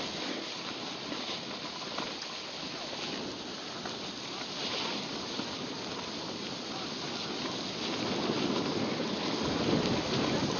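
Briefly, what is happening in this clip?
Continuous rushing and scraping noise of a snowboard sliding over packed snow while riding downhill, mixed with wind on the phone's microphone, swelling at times.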